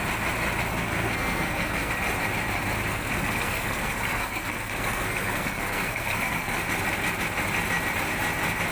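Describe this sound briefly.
Motorised sugarcane juice crusher running steadily while canes are fed through its rollers.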